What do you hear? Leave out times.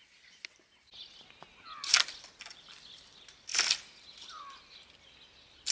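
A long bamboo pole striking and rattling the branches of a drumstick (moringa) tree to knock its pods down.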